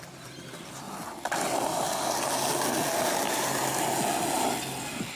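Skateboard wheels rolling on concrete, with a sharp knock about a second in as the board comes down. Loud steady rolling for about three seconds, then fading near the end.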